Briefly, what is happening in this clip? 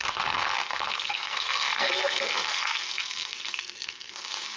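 Curry leaves and chopped onion dropped into hot oil in a metal kadai, sizzling loudly as the tempering for sambar is made, with a spatula clicking against the pan as they are stirred.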